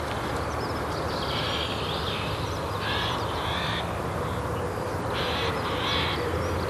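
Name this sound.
crow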